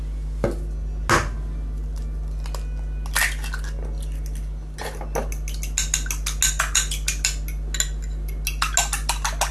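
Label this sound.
egg beating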